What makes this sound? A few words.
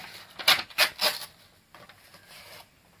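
wrapping paper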